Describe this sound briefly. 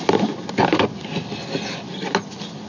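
Sharpening gear being handled inside an open ammo can as a whetstone is picked out: a handful of short, scattered knocks and clunks.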